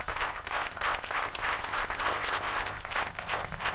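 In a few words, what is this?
clapping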